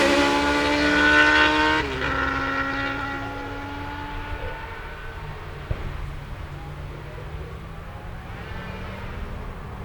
Jacksons Ln, Scarborough, UK - olivers mount road racing ... 2021 ...
bob smith spring cup ... ultra-light weights qualifying ... dpa 4060s to MixPre3 ...
22 May 2021, ~12:00